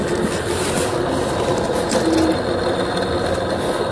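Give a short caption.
Egg incubator's fan and motor running with a steady whir.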